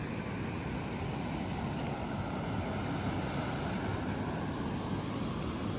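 Water pouring over a small dam, a steady low rushing roar.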